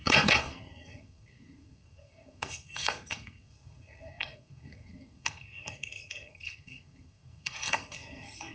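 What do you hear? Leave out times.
A small stack of Topps paper football stickers handled and flipped through by hand: paper flicks and snaps as the stickers are slid and shuffled, with soft rustling between.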